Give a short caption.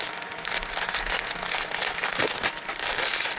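Plastic treat packets crinkling and rustling as they are handled, with clicks of clear plastic storage boxes and lids and the clatter of small hard hamster treat drops poured into a box.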